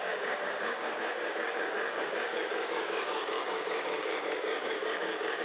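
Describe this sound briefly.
Model Hudson steam locomotive running along the track: a steady mechanical whir and rumble of its motor and wheels on the rails, with a quick, even ripple in the loudness.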